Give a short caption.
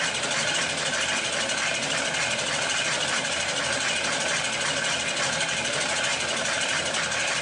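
Home-movie film projector running with a steady, fast mechanical clatter from its motor and film transport.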